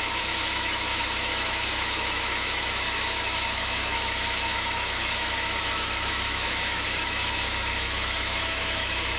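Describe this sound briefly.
Large band sawmill running and sawing through a big log.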